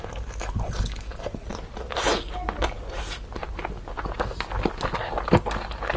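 A person chewing and eating braised pork humba with rice close to the microphone: irregular mouth smacks and clicks of biting and chewing.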